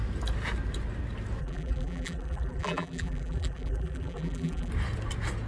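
Scattered light clicks and taps of a metal ladle and chopsticks against a wok and a scallop shell, the sharpest about two and a half seconds in, over a steady low rumble.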